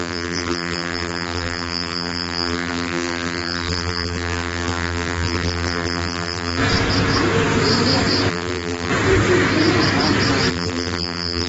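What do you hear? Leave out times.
Chorus of insects: a steady high-pitched buzz.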